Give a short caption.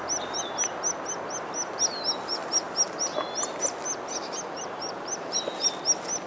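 White-headed woodpecker chick begging from the nest cavity.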